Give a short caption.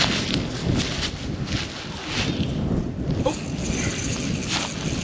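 Wind rumbling steadily on the microphone, with a few faint short clicks.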